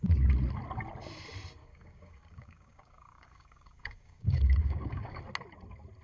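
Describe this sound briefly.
A scuba diver breathing through a regulator underwater.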